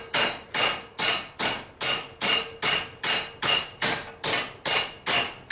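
Hand hammer striking a hot railroad spike clamped in a post vise, about fifteen even blows at roughly two and a half a second. Each blow rings metallically, and the hammering is bending a 90-degree turn into the spike.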